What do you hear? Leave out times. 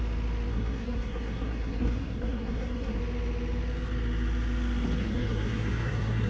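Schwing SP 500 trailer concrete pump's engine running steadily under load while it pumps concrete.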